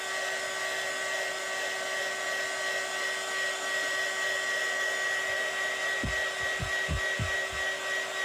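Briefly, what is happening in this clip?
Small handheld electric heat gun blowing steadily, a fan-motor whine over the rush of air.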